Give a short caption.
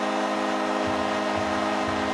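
Hockey arena goal horn sounding in long blasts, with two short breaks, over a cheering crowd, the signal of a home-team goal.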